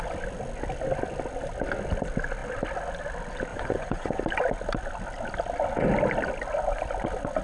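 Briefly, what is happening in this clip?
Muffled underwater sound picked up by a GoPro camera submerged in its housing: water rushing and swirling around the camera.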